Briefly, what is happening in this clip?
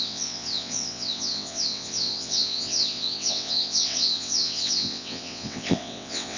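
Birds chirping steadily, a fast run of quick, high, falling chirps.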